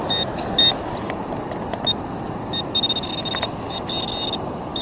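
Handheld pinpointer probe beeping as it is pushed through a pile of dug beach sand. It gives short single high beeps at first, then longer runs of rapid beeps from about three seconds in as the tip closes on a buried metal target, with a few clicks of sand and grit.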